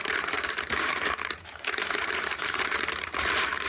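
Expanded clay pebbles (LECA) poured from a black plastic pot into a plastic planter, a dense rattling clatter of many small knocks as they tumble in for the drainage layer, with a brief pause about one and a half seconds in.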